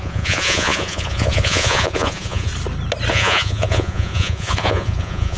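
Rice tipped from a metal bowl into a large pot of steaming water, splashing and sloshing in several bursts about a second apart, with a few sharp clicks between them.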